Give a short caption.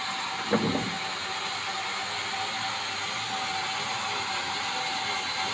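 Sawmill band saw running with a steady whine while it rips a board off a red meranti beam.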